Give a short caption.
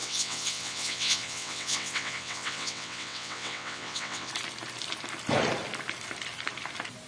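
Kibe (bulgur and ground-beef croquettes) deep-frying in a pot of hot oil: a dense crackling sizzle that starts as they go into the oil.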